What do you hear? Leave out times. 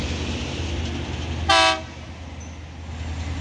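Diesel-electric freight locomotives approaching along the line, with a steady low rumble throughout.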